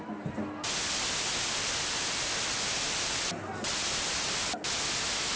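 A voice speaking for about a second, then a loud, steady static hiss that covers everything, with two brief breaks in the hiss near the end.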